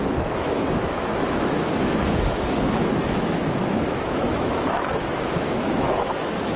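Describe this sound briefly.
Whitewater rapid rushing and splashing around a kayak, loud and steady, with wind buffeting the microphone.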